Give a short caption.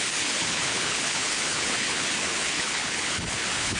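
Big gust of storm wind rushing through the trees with rain, a loud steady hiss.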